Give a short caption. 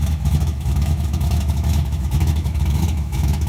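Dodge Challenger's V8 running at idle with a pulsing exhaust rumble.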